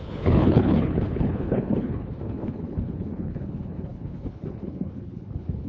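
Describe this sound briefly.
Thunder.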